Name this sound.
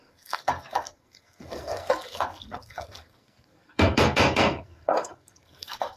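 wooden spoon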